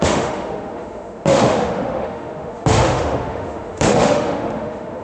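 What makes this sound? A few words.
fireworks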